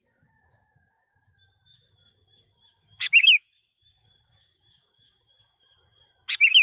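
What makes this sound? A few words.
bulbul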